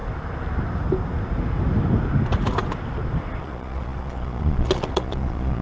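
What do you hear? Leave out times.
Steady low rumble of wind on the microphone and water around bass boats, with a few light clicks and knocks from gear being handled on the boat deck.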